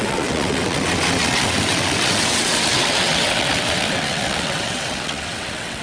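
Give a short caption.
A steam train of vintage coaches rolling past close by, its wheels clattering over the rail joints.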